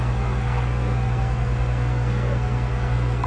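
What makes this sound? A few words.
computer mouse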